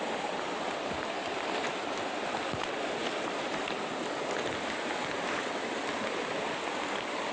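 Mountain stream rushing steadily over rocks, with one sharp click about two and a half seconds in.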